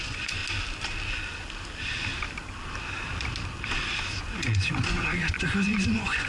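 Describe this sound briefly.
Bicycle rolling along a wet asphalt path in the rain: a steady hiss of the tyres on the wet surface, with many sharp ticks of raindrops striking the camera, and the rider breathing now and then.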